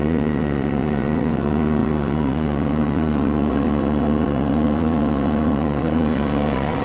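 Kubota BX subcompact tractor's diesel engine running steadily under hydraulic load, as the backhoe's boom and dipper push the tractor forward along the ditch.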